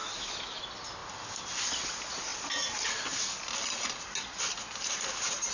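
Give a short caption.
Irregular small metallic clicks, scrapes and clinks from a screwdriver and pliers working on the brass burner parts of an old Optimus 415 paraffin blowtorch, with a few sharper knocks now and then.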